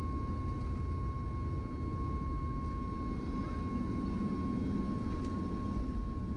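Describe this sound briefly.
CFM LEAP-1B turbofan engine of a Boeing 737 MAX at takeoff thrust, heard from inside the cabin over the wing. It makes a steady deep roar with a steady high whine on top, through the takeoff roll and liftoff.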